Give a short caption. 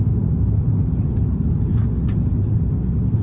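Airliner cabin noise heard from a window seat during the landing approach: a loud, steady low rumble of engines and airflow.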